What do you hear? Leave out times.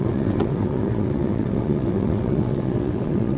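Steady low rumble, like a vehicle running, with a few faint clicks as the dashcam cord is tucked along the dashboard trim.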